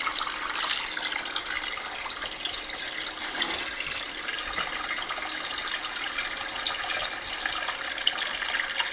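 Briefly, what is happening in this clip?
Water poured in a steady stream from a plastic watering can into a tub of dry lime powder, covering the lime to make lime putty.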